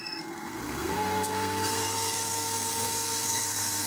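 Fieldpiece refrigerant recovery machine being switched on: a short beep as its button is pressed, then its motor spins up, rising in pitch over about a second, and settles into a steady running hum as it starts pumping refrigerant out of the system into the recovery tank.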